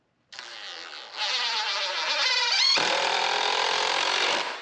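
Cordless DeWalt impact driver sinking a deck screw into a pine 2x4. It starts quietly about half a second in, then runs much louder for about three seconds before stopping.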